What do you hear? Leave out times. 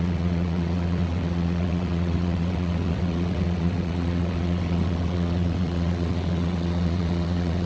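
Light airplane's engine and propeller droning steadily, heard from inside the cabin in flight.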